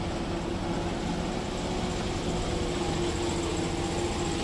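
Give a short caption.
Self-propelled forage harvester running loud and steady while chopping maize for silage.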